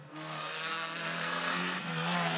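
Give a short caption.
Rally car engine revving hard as it approaches unseen, its pitch climbing and dropping again and again as it shifts up through the gears.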